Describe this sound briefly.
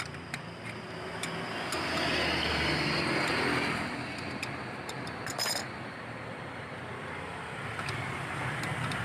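Metal parts of a scooter's CVT rear clutch being handled on a concrete floor: a few sharp metallic clinks as the clutch nut, shoe plate, spring and wrench are moved and set down.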